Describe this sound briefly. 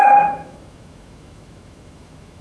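Papillon barking.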